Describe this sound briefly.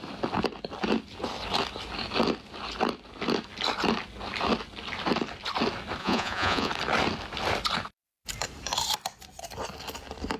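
Crushed clear ice being crunched and chewed between the teeth, close to the microphone: rapid, irregular crisp crunches one after another.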